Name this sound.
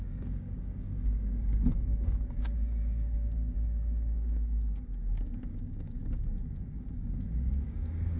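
car engine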